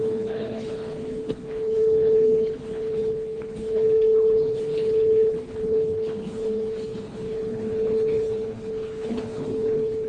Berlin, Hamburger Bhf, exhibition - berlin, hamburger bhf, exhibition
Inside the left wing of the exhibition building on the first floor. The sound of the Ikeda exhibition db and visitors walking around - here the white room.
soundmap d - social ambiences, art places and topographic field recordings